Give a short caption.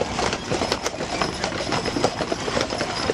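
Shod hooves of a draft-horse team clopping on asphalt as a wooden, spoked-wheel covered wagon rattles and clatters past, a busy run of uneven knocks.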